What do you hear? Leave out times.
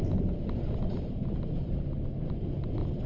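Cabin sound of a Volvo B7RLE single-deck bus on the move: rear diesel engine and road rumble, with frequent clicks and rattles from the interior fittings.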